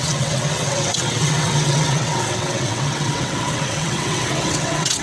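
A steady low engine hum runs throughout. Two sharp taps of the fish-cutting blade on the wooden chopping block come through, one about a second in and one near the end.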